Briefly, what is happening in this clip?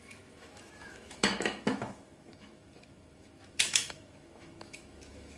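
Self-adjusting wire stripper squeezed on a thin insulated wire, its jaws snapping shut and springing open.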